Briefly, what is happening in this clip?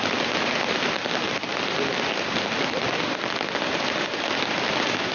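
Heavy rain falling on rainforest foliage, a dense patter.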